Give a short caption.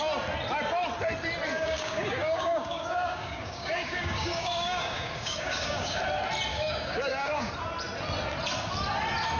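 Basketball game in a gym hall: a basketball bouncing on the hardwood floor as it is dribbled, under voices calling out across the court.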